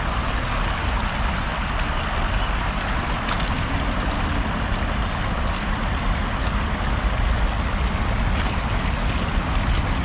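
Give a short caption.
Shallow river rushing steadily over stones, with a few sharp clicks on top.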